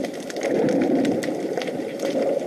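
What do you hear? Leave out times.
Underwater sound picked up by an action camera in its waterproof housing.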